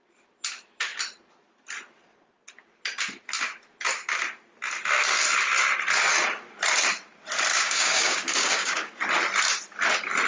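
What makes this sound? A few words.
walker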